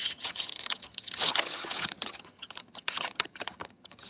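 Foil wrapper of a Pokémon trading card booster pack being torn open and crinkled by hand: a run of crackly rips and crinkles, loudest about one and a half seconds in.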